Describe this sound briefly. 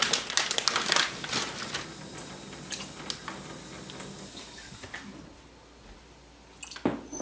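Kitchen utensils and containers being handled.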